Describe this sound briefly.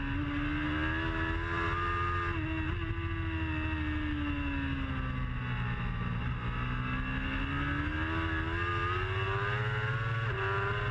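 A racing superbike's engine heard from onboard at race pace.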